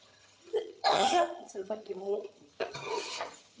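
A woman coughing: one loud cough about a second in, then throat sounds and a further cough a little before the end.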